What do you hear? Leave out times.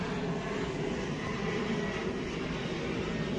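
Steady traffic drone from many motorcycle engines running in a stalled jam, an even rumble with no single event standing out.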